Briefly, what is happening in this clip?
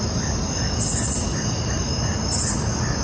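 Steady night chorus of crickets and other insects: several high trills layered together, with a fast even pulsing beneath them, over a low steady background noise.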